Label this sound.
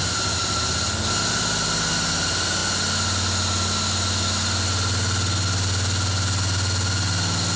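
motorcycle engine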